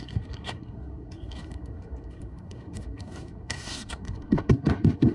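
Hands handling a stack of trading cards. There are light clicks and a short slide, then five quick knocks of the stack against the table near the end.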